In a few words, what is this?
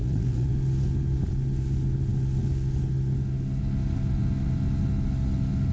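outboard motor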